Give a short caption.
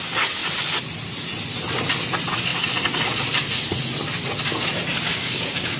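Pressure washer running: a loud hiss of water spray over the steady hum of its pump motor.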